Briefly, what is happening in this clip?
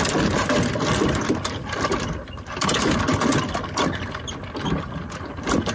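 Steel chains of a wooden playground's suspended log bridge jangling and clinking as someone walks across it, with knocks from the wooden logs underfoot.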